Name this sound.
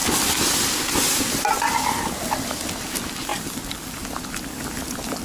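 spoon and tin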